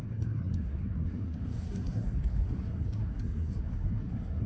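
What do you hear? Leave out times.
Car driving on city streets, heard from inside the cabin: a steady low rumble of engine and tyres on the road, with a few faint ticks.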